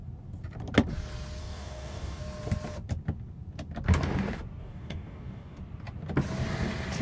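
Power panoramic sunroof of a 2013 Hyundai Santa Fe opening: a click about half a second in, then its electric motor whines steadily for about two seconds and stops. A thump follows midway, and the motor whines again near the end.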